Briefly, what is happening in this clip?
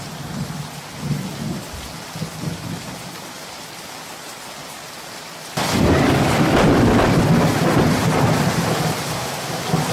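Thunderstorm: steady rain with two loud thunderclaps.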